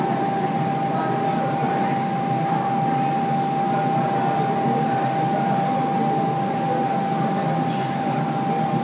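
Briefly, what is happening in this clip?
Steady roar of a glassblowing studio's gas-fired furnace and its blowers.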